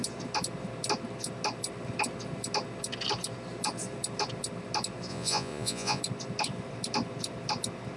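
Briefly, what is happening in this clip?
Pocket chronometer with an Earnshaw detent escapement and a helical balance spring, ticking steadily.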